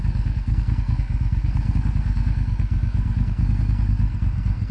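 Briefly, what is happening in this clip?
Honda VTR's V-twin engine idling steadily through aftermarket Martin exhaust silencers.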